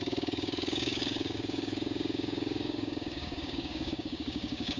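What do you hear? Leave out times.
Motorcycle engine running steadily while riding.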